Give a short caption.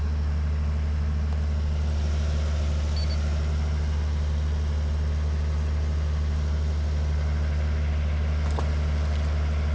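A steady, unchanging low mechanical hum, like an idling engine or motor.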